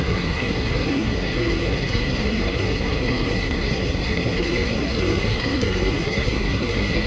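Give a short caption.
A derny pacing motorbike's engine running steadily at track speed, heard from a camera mounted on the bike itself: a loud continuous rumble with a steady high whine over it.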